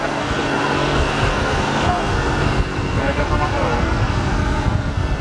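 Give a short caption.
Boat engine running steadily under way, with rushing water and wind noise.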